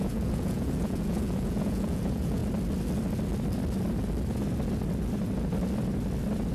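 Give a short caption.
Cabin noise of a Southwest Boeing 737 on its takeoff roll: the jet engines at takeoff power and the rumble of the runway, heard from a window seat over the wing as one steady, loud, deep roar.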